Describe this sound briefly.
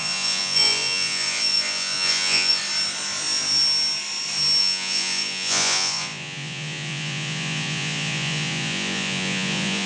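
Aluminium window profile being bent in a roller bending machine.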